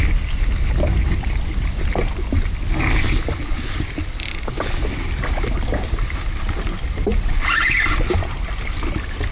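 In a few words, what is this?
water lapping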